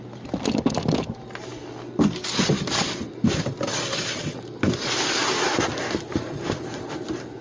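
A plastic shopping bag rustling and crinkling as it is handled, in several bursts, the longest a little after the middle, with a few sharp knocks and bumps in between.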